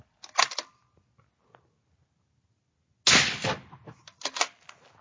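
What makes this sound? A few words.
rifle shot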